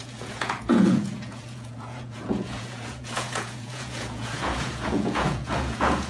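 Bubble wrap and plastic packaging being pulled and torn open around a boxed parcel, an irregular run of crinkles and rustles, with one louder thump about a second in.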